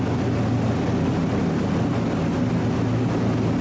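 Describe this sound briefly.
Tour catamaran's twin turbocharged Detroit Diesel engines running at cruising speed: a steady low drone with water rushing along the hull.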